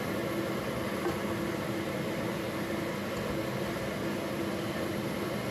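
Kitchen range hood fan running steadily with a low hum, under the soft sound of a wooden spoon stirring shredded cabbage in a frying pan, with one light knock about a second in.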